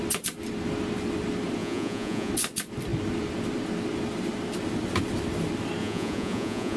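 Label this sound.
staple gun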